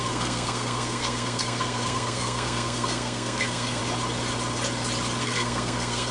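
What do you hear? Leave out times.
Aquarium water circulation running steadily, with water trickling and splashing and a constant low pump hum. Two faint clicks late on.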